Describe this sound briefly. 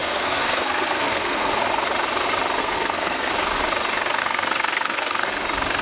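AgustaWestland AW139 helicopter flying low and close: a steady, loud rush of main-rotor noise with a thin high whine from its twin turboshaft engines running through it.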